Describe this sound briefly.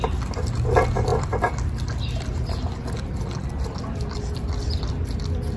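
Siberian husky eating a raw meal of chicken backs from her bowl.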